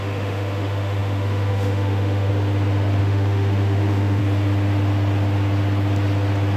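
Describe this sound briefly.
Noritsu LS-600 film scanner running a scan.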